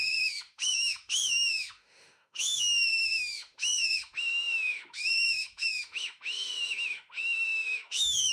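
A 3D-printed Squealer fox call, mouth-blown, giving about a dozen shrill squeals in quick succession, some short and some about a second long, each starting high and dropping slightly in pitch. It is a predator call meant to draw in foxes.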